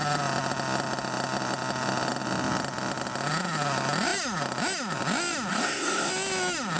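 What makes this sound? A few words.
nitro engine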